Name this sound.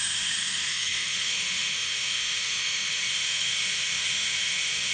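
turbine engine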